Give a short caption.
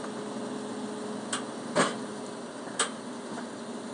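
New Holland crawler dozer's diesel engine running steadily as the machine crawls over a flatbed truck's steel ramps.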